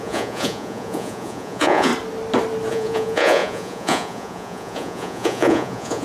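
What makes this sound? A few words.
fleshing knife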